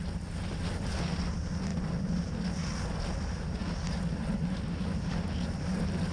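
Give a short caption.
Wind buffeting the microphone of a bicycle-mounted camera at race speed, a loud, steady rumble, with road noise underneath.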